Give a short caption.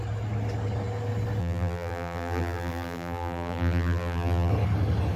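EMD WDP4D diesel locomotive's two-stroke V16 engine working hard as it accelerates a passenger train, a low steady hum growing louder as the train approaches.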